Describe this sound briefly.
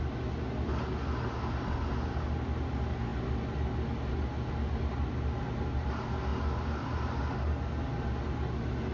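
Steady low mechanical hum inside a riding Ferris wheel gondola.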